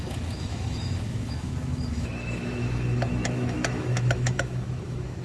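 Several sharp clicks from hands working on a car's throttle body in the engine bay, over a steady low hum.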